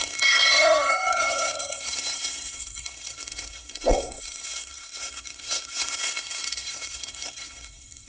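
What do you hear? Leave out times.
A machete chopping into a tarap fruit.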